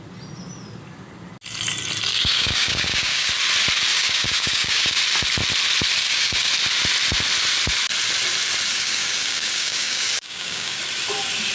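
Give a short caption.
Small shrimp frying in hot oil in a wok: a loud, dense sizzle with sharp popping crackles.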